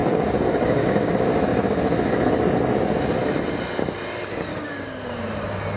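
Electric hand mixer running steadily, its beaters whipping egg whites to a foam in a glass bowl. Past the middle it is switched down and the motor's pitch falls as it slows.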